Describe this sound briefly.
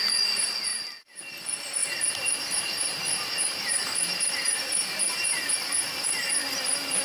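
Chorus of night insects.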